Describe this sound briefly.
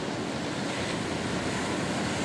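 Pacific Ocean surf breaking and washing up a sandy beach.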